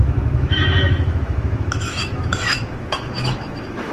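A spoon clinking and scraping against a tadka pan as cooled tempering is emptied out onto batter, with a few short ringing clinks in the second half.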